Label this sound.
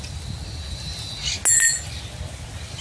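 bird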